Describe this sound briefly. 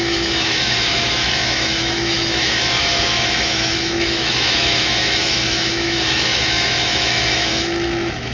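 Buffing machine running with its wheel hissing against a brass trombone bell, which is being polished with buffing compound.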